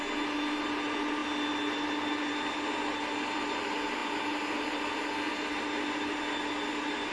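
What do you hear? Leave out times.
Electric mixer grinder (mixie) grinding shredded coconut with water.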